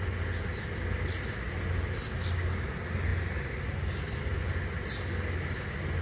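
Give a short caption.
Motorboat engine running steadily, with birds chirping over it.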